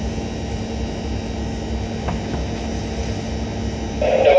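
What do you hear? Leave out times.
A boat's engine running steadily: a low rumble with a steady hum.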